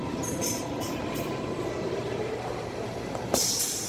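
Gloved punches landing on a heavy punching bag: a couple of lighter hits in the first second and a half, then one loud hit about three and a half seconds in, over a steady gym hum.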